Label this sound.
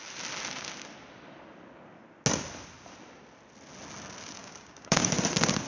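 fireworks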